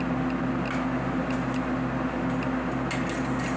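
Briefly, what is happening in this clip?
A few light, scattered clicks and taps from hands on a DJI Phantom 3 drone as it is switched on, over a faint steady hum.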